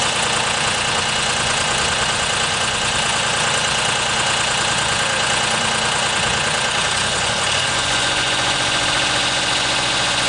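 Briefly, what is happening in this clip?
Engine of a yellow ride-on vibratory plow running steadily as PVC pipe is pulled into the ground behind its blade.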